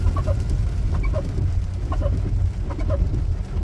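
Steady low rumble inside a car sitting in traffic in heavy rain, with a short high chirp about once a second.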